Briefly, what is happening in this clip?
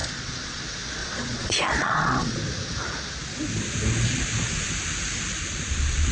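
Three short breathy, whispered sounds from a person close by.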